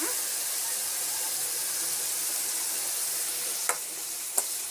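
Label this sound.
frying food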